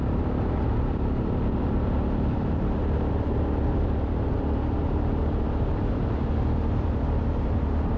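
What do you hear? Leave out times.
Motorcycle engine running under way.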